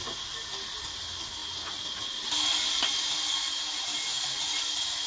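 Sawmill machinery running: a steady hiss with a high-pitched whine, growing louder about two and a half seconds in, with a few faint clicks.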